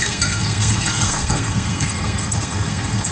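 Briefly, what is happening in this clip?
Fork and spoon clinking and scraping against a bowl of noodle soup as someone eats, in scattered light clinks over a steady background noise.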